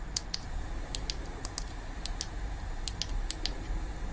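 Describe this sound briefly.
Irregular small clicks of buttons being pressed to step through a camera's on-screen settings menu, some in quick pairs, over a steady low hum.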